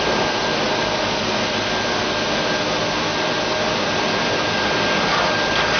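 Chairlift terminal machinery running with a steady mechanical hum and whir, carrying a few constant tones.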